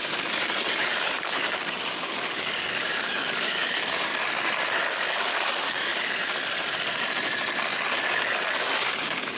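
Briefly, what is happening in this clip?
New Bright radio-controlled toy Corvette Z06 driving over rough asphalt.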